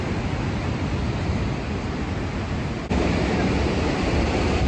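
Ocean surf washing on a rocky shoreline, a steady rush of noise with wind rumbling on the microphone. It gets louder and fuller about three seconds in.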